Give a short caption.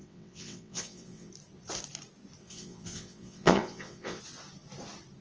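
Kitchen handling sounds from hands working at a counter: about six scattered knocks and taps.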